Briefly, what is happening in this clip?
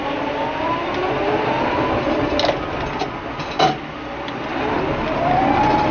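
Cat grade-control bulldozer heard from inside the cab, working under load. Its pitched drone rises and falls slowly as the load changes.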